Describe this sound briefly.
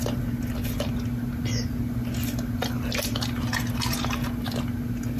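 Golden retriever chewing a piece of cooked chicken breast: irregular wet mouth clicks and smacks, coming in two spells, over a steady low hum.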